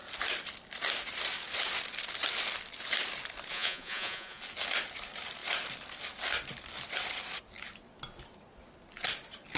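Kitchen scissors snipping through aged, wet kimchi cabbage, a sharp snip roughly every half-second to second over a wet rustling of the leaves. Near the end the snipping thins out to a couple of cuts.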